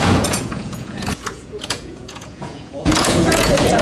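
A few sharp knocks and clicks at a wooden classroom door, then the door is pushed open about three seconds in, letting in the louder chatter of the room.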